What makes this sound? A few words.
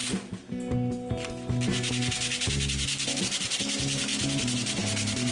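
sandpaper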